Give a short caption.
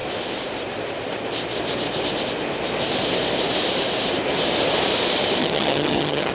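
Wind rushing over the microphone of a moving motorcycle, a steady rumbling roar.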